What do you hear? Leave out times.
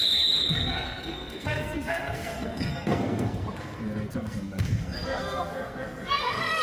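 A basketball bouncing on a hardwood gym floor, the sharp bounces echoing in a large hall, with voices shouting.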